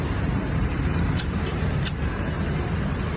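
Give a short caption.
Steady road-traffic noise, a low, even rumble.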